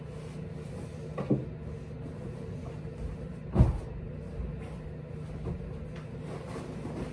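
A few soft thumps and knocks from a bed being made up on a wooden bunk, over a steady low hum; the loudest thump comes about three and a half seconds in.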